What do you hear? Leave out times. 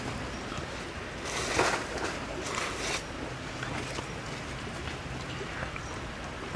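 Hands handling a whole roast chicken on a wooden spit over campfire embers: scattered rustles and light knocks.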